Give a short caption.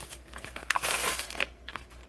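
Pokémon card packaging, a cardboard-backed plastic blister pack, being torn open and crinkled by hand in irregular bursts, with quieter stretches between and a few sharp clicks.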